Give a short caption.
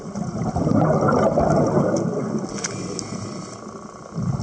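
Scuba diver breathing through a regulator underwater.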